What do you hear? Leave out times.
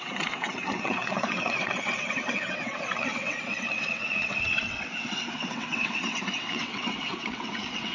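Battery-powered children's ride-on 4x4 toy car driving: a whine from its electric drive motors that wavers and rises and falls in pitch, with tyre noise.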